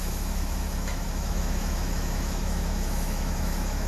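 Mercedes-Benz Sprinter van's engine idling, a steady low hum heard from inside the cab.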